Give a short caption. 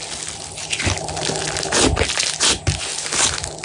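Hands kneading and squeezing a large mass of glossy slime.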